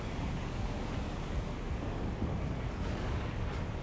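Steady storm ambience: a continuous rushing noise, even and unbroken, with no distinct thunderclaps.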